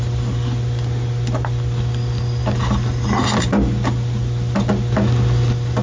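A few faint clicks and taps of small metal parts as a hole adapter is slid onto a dial indicator and fitted, over a steady low hum.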